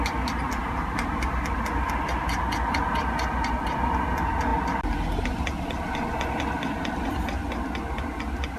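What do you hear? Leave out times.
Small dog panting in a fast, steady rhythm, over the low steady rumble of the car it is sitting in.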